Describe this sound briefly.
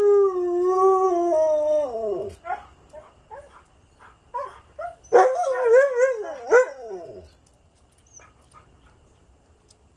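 Several huskies howling.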